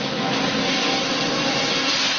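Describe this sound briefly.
Sawmill head rig running: a circular headsaw and its shotgun-fed carriage carrying a log through the cut, a loud steady mix of machine noise and hiss.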